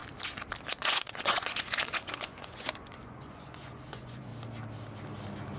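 A baseball card pack wrapper being torn open and crinkled, loud crackly rustling for about two seconds near the start. A quieter steady low hum follows in the second half.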